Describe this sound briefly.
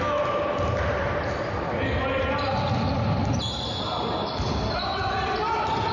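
Basketball bouncing on a hardwood court during a game, with players' and spectators' voices ringing through a large gym.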